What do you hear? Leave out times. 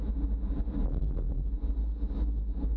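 Steady wind noise and road rumble at speed, heard on a camera riding on a road bicycle.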